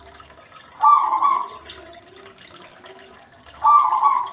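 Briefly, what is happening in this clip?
Fowl calling.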